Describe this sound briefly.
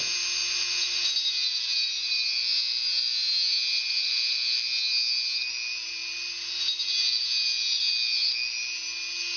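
Dremel rotary tool with a cut-off wheel running continuously while cutting a resin pour stub off a model ejection seat. Its high whine dips in pitch each time the wheel is pressed into the resin and rises again when it is eased off, several times over.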